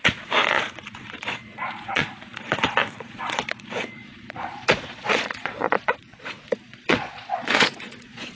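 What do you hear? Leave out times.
Long-handled steel harvesting chisel chopping into the fibrous frond bases and bunch stalks of an oil palm.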